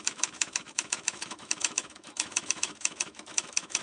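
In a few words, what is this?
typewriter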